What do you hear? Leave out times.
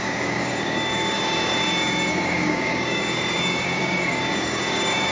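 Dyson V7 Animal cordless stick vacuum running steadily with its motorised brush head on carpet: a rush of air with a high, steady motor whine on top.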